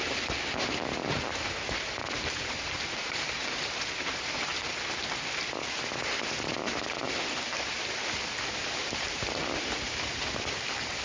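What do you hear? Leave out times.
Steady light rain falling, an even hiss of drops, with a few soft louder swells and some sharp clicks here and there.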